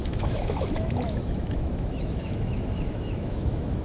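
Steady low rumble of wind and water around a small fishing boat while a hooked trout is played on a spinning rod, with a short run of sharp clicks in the first second or so and a high, short repeated phrase heard twice.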